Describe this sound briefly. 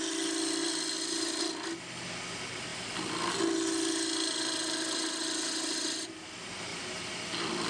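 Gouge cutting a spinning wooden spoon blank on a lathe: a rough hissing, scraping cut over a humming tone.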